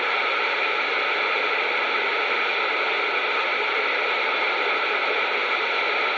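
CB radio receiver hissing with steady static through its speaker on an open channel, no station coming through clearly. Near the end a faint warbling tone wavers in the hiss.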